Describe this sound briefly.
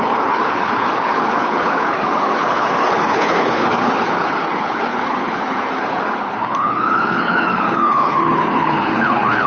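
Emergency vehicle siren sounding in traffic. It runs a slow wail.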